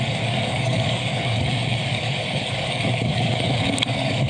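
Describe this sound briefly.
Continuous, steady road and wind noise of a bicycle ride in traffic, with a few faint clicks.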